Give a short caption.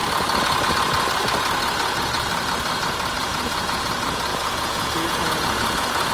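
The 2004 Ford F650 dump truck's engine idling steadily, its level swelling and easing a few times.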